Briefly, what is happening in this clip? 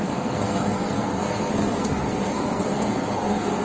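Aquarium filter and air pump running: a steady watery hiss with a faint low hum.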